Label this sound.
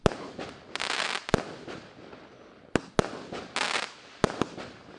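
firework cake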